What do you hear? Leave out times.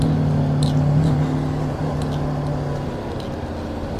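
Motorcycle engine running at a steady speed while riding, with wind and road rush.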